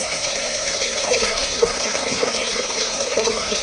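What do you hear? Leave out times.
Water running steadily into a bowl as tamarind is washed before soaking.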